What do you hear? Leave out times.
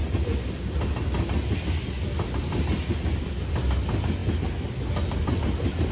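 Freight train of coal hopper cars rolling past. The steel wheels on the rails make a steady low rumble with a continual clatter.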